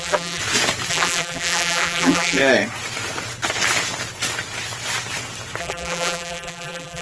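Lightweight nylon pack fabric and a stuff sack rustling and crinkling as they are handled and pulled about, in scattered short rustles.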